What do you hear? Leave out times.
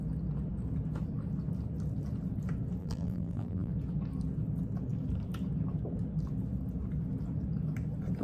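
People eating at a table: scattered small clicks and smacks of chewing, with a fork now and then against a plate, over a steady low hum.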